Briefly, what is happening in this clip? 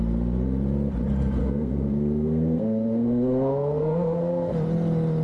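Kawasaki ZX-10R superbike's inline-four engine running under way, its pitch wavering.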